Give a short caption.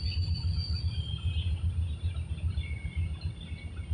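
Birds chirping now and then over a steady low rumble.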